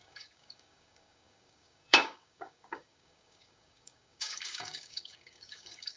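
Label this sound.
pouring water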